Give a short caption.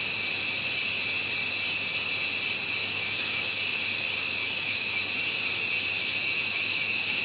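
Insects trilling steadily in a continuous chorus at two high pitches, over a faint even hiss.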